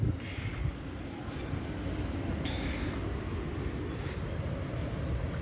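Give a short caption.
Uneven low rumble of wind on a phone microphone outdoors, over the general noise of city traffic.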